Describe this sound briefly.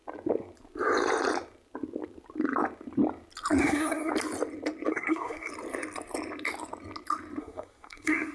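Close-miked mouth sounds of a man sipping and swallowing strawberry fruit tea from a glass, mixed with chewing and small wet clicks and smacks.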